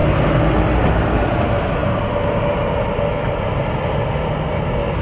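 Steady motor-vehicle driving noise: low engine rumble and road noise, with a faint steady whine.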